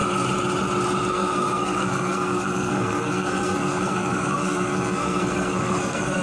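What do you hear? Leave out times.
Monarch engine lathe taking a heavy roughing cut in 1045 steel with an LNMX carbide insert under flood coolant: the machine running steadily with a constant gear hum and the noise of the cut and spraying coolant.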